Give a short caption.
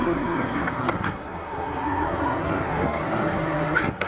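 JR West 201 series electric train running, heard from inside a motor car: traction motor and armature chopper tones over the rumble of wheels on rail.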